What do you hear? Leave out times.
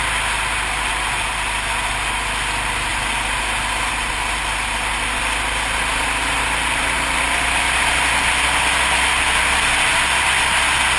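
Yamaha TT600RE's single-cylinder four-stroke engine running as the motorcycle rides along at a fairly steady pace, its pitch drifting gently up and down under a steady rush of wind noise.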